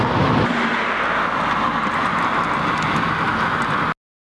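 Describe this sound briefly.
Steady outdoor traffic noise.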